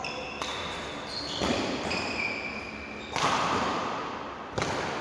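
Badminton rally: rackets striking the shuttlecock four times, about one to one and a half seconds apart, the hardest hit about halfway through. Short high squeaks of sports shoes on the wooden court floor come between the first hits.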